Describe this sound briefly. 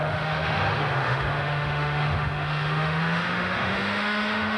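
Ford tractor's diesel engine under full load pulling a weight-transfer sled.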